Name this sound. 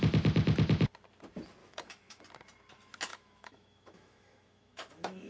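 gunfire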